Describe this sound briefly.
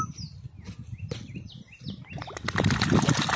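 A Doberman wading in shallow muddy water.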